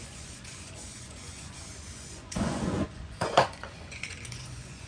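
Aerosol spray-paint can hissing as paint is sprayed onto a canvas. About halfway through comes a louder rush, then a single sharp knock, before a shorter hiss of spray near the end.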